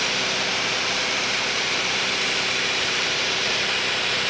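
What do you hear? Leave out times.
Light propeller aircraft's piston engine and propeller droning steadily, heard inside the cabin together with the rush of airflow, on the descent to land.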